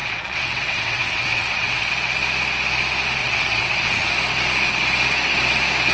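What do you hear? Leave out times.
Fendt 310 LSA tractor's diesel engine working under load while ploughing.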